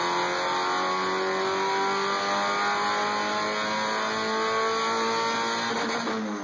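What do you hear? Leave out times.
First-generation Mazda Miata race car's engine making a pull on a chassis dyno.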